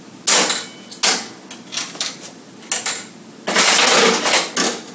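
Mills War Eagle mechanical slot machine: two sharp clicks in the first second and a half, then the handle is pulled about four seconds in, setting off a loud clattering run of the mechanism that ends in a few clicks.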